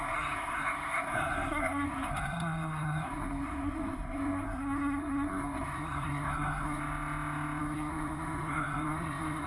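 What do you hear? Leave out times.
Porsche 944 race car's 2.5-litre four-cylinder engine running hard, heard from inside the stripped, caged cabin. Its pitch rises and falls with the throttle and gear changes.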